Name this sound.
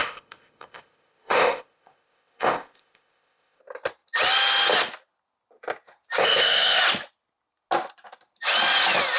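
cordless drill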